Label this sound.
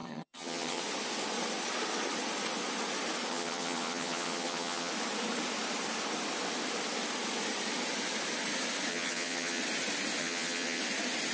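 waterfall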